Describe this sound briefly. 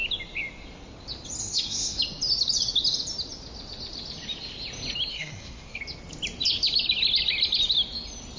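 Small birds chirping and twittering without pause, a busy stream of short high calls that swells and fades in strength.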